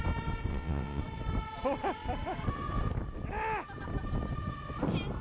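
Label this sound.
vehicle horn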